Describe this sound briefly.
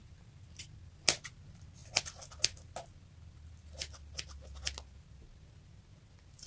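Fingers squeezing and tearing open the rubbery skin of a squishy stress ball filled with glitter gel: a scatter of short, sharp crackles and sticky clicks in small clusters.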